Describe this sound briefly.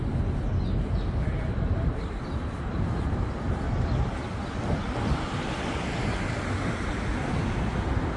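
Outdoor city street ambience: a steady low rumble of traffic.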